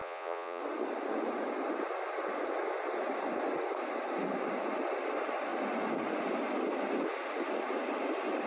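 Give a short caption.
Ocean surf breaking and washing on a beach: a steady rushing that swells and eases slowly.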